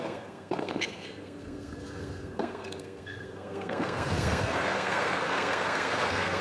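Tennis ball struck by racquets in a short rally, a few sharp pops a second or two apart, followed about halfway through by crowd applause that cuts off suddenly near the end.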